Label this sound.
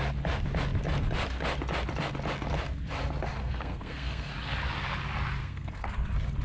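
concrete scraping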